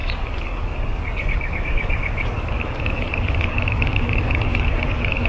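Wind rumbling on the microphone, over a steady high-pitched chirring of insects.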